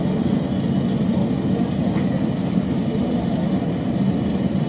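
Steady low hum inside the cabin of a parked Airbus A321-211, heard from a front window seat, with no change in level throughout.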